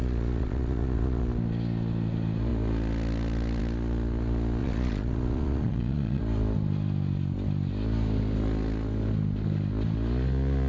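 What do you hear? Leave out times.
A Yamaha WR155R's single-cylinder engine running through a Norifumi Rocket 4 aftermarket exhaust while the bike is ridden. The pitch drops and climbs back several times as the throttle is eased and reopened.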